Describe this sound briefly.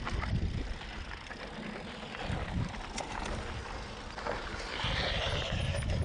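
Mountain bike descending a dusty, rocky downhill trail: tyres on dirt and loose stones, the bike rattling with many sharp clicks and knocks, and wind buffeting the microphone as a low rumble.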